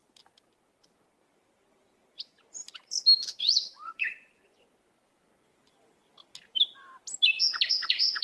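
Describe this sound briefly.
Songbirds chirping in short, high phrases separated by stretches of quiet.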